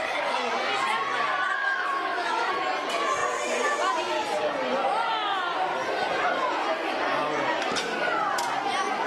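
A crowd of children chattering at once, a steady babble of many overlapping voices echoing in a large hall.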